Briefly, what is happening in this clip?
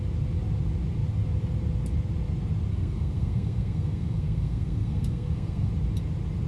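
Airliner cabin noise on a landing approach.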